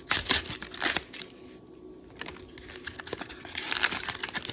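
A trading-card booster pack's plastic wrapper being torn open and crinkled in short bursts, loudest in the first second and again about four seconds in.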